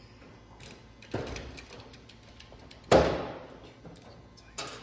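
A hand pressing and shifting a louvred hood vent on a car's bare hood: three short knocks and scrapes. The loudest comes about three seconds in and fades over about a second, and a shorter, brighter one comes near the end.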